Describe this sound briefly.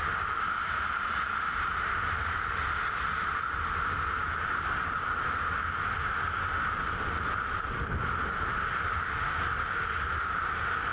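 Steady rush of freefall wind buffeting the camera's microphone during a tandem skydive, an even loud noise with a low rumble underneath.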